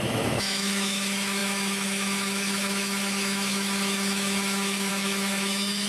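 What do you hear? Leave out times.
A table saw cutting small pieces of wood, a dense rushing noise.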